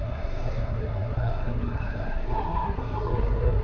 Hongkou District, Shanghai - Line 8(Shanghai metro)
from Siping Road station To Hongkou Football Stadium station, Binaural recording, Zoom H6+ Soundman OKM II
Hongkou, Shanghai, China, 23 November 2013, 11:47